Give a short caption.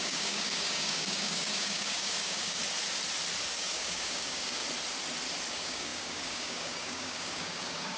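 Model railway train, a Class 50 diesel locomotive hauling a rake of coaches, running along the track with a steady rushing rumble of wheels and motor.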